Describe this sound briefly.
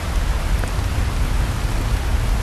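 Steady rain falling in woodland, a dense hiss with many separate drop ticks and a low rumble beneath.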